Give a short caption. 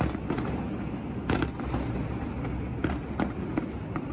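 Fireworks display: a dense, continuous barrage of rumbling shell bursts with many sharp cracks and bangs overlapping.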